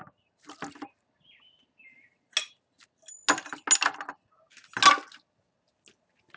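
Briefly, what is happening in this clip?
Metal sailboat steering hardware being laid into a plastic bucket of diesel fuel to soak: an irregular series of clinks and clunks as the parts knock against each other and the bucket.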